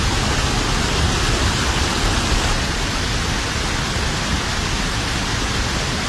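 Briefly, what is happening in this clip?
Stormwater runoff rushing across the beach and spilling over sandbags.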